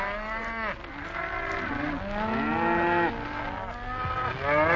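A herd of cattle mooing, several long calls overlapping one another, the loudest near the end.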